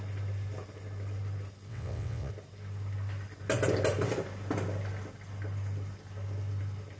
Sound effects > Other
WHITCH CAULDRON
A whitch soup boiling in a noisy cauldron. 00:00 to 01:00 Medium distance 01:00 to 02:00 Close distance 02:00 to 03:00 Far distance